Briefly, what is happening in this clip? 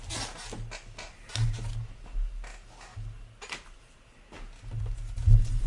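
Handling noises of trading-card boxes and packaging on a tabletop: a few short scattered rustles and taps.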